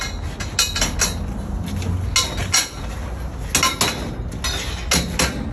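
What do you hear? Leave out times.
Metal scaffold tubes clinking and knocking together as a guardrail tube is handled and fitted to an upright scaffold standard: about a dozen sharp metallic clinks.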